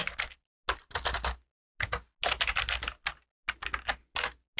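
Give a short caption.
Typing on a computer keyboard: quick runs of keystrokes with short pauses between them.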